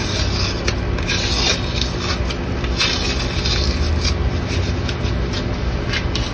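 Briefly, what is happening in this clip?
Blue masking tape being peeled and unwound off the cut end of a stainless steel braided hose, crackling and rustling in short irregular streaks.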